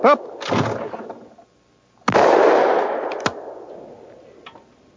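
A single loud shotgun shot at a clay target about two seconds in, ringing through the woods and fading over about two seconds. Before it, the tail of an earlier shot dies away and a quieter thump comes about half a second in. A sharp click follows the shot.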